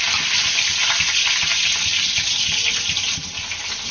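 Garlic and chopped dried red chillies sizzling in hot oil in a kadhai, a loud steady hiss that eases off a little after about three seconds: the spices spluttering at the tempering (tadka) stage.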